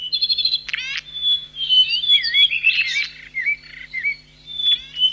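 Wild birds calling and singing: twittering, warbling whistles, broken about three times by a quick rattling run of falling notes.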